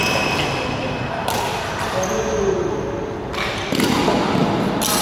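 Echoing badminton hall: athletic shoes squeaking on the wooden court floor, three sharp smacks of rackets hitting shuttlecocks about one and a half seconds in, near four seconds and near the end, and indistinct voices in the background.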